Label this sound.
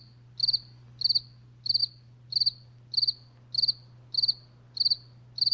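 cricket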